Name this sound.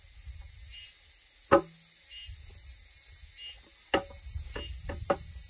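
machete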